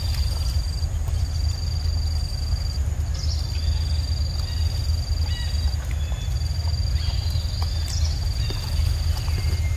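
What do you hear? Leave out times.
Outdoor ambience.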